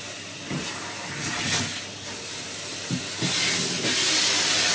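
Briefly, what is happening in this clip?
Numatic Henry canister vacuum cleaner running, its hiss of suction through the hose and wand growing stronger and weaker as the wand is worked over the carpet, over a steady motor hum.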